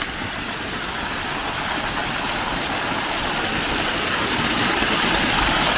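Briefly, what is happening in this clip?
Small waterfall pouring from a stone-lined outlet into a woodland stream.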